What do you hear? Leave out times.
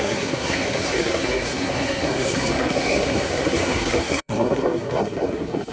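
Freight train rolling along, heard from aboard an intermodal well car.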